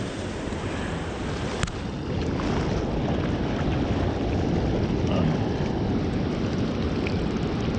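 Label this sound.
ocean surf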